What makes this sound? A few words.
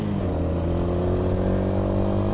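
motorcycle engine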